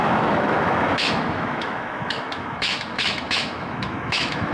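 Toy cap pistol firing gunpowder caps: a string of sharp cracks, about eight in three seconds, starting about a second in. The cracks are uneven in strength, with a few weak pops between the loud ones.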